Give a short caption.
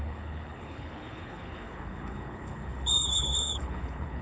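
Red-tailed hawk giving begging calls.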